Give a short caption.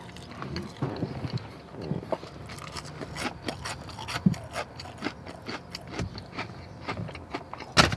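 Close-miked chewing and mouth sounds of a person eating chili cheese fries and onion rings: many small, irregular smacks and clicks.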